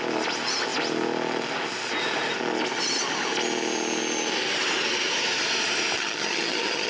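Tandberg TP-41 transistor radio playing a weakly received AM station through its speaker: a steady hiss of static with faint programme sound showing through now and then. It cuts off suddenly at the end.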